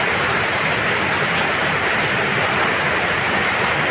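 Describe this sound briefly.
Heavy rain falling steadily into a shallow garden pond and onto stone ledges and potted plants, an even hiss of countless drops with no let-up.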